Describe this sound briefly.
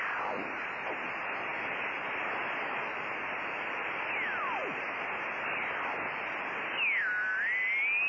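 Shortwave receiver hiss from a Kenwood HF transceiver as its dial is tuned upward across the 20 m amateur band. Station signals pass through as whistles that slide down in pitch.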